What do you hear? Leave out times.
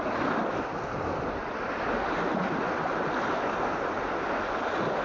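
Strong gusty wind blowing across the microphone.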